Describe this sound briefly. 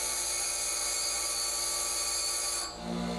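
Bench grinder wheel being dressed with a star-wheel dresser.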